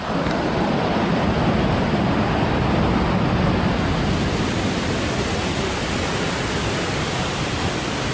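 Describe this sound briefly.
Steady rush of flowing stream water, an even unbroken hiss.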